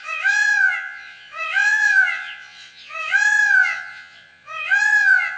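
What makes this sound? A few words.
peafowl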